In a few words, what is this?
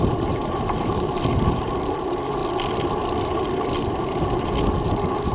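bicycle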